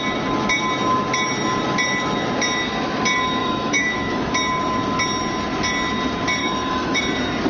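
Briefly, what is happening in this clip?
Lackawanna 664 EMD F-unit diesel locomotives rolling slowly past with their engines running.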